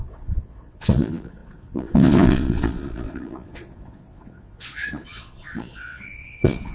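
Fireworks going off: a handful of sharp bangs, the loudest about two seconds in with a short low rumble after it, and a few high chirps and a brief steady high whistle near the end.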